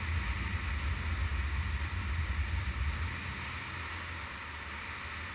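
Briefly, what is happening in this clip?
Motorcycle riding on a gravel road, heard through a bike-mounted action camera: heavy wind rumble on the microphone over the engine and the tyres on gravel.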